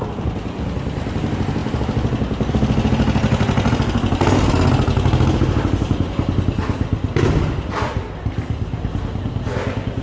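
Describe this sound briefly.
A vehicle engine passes close by.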